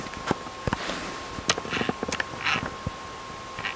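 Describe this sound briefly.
A kitten's paws and claws scrabbling and tapping on a hard surface.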